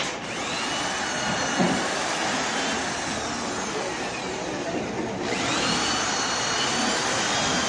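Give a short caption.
Cordless drill-driver driving screws into MDF cabinet panels: the motor whines up several times over a steady machine noise.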